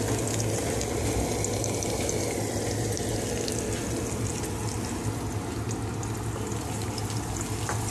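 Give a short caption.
Sliced garlic and green chillies sizzling in hot oil in a metal kadai: a steady fizz with scattered small crackles, over a low steady hum.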